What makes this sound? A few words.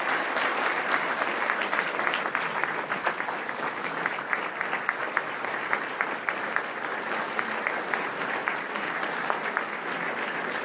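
applause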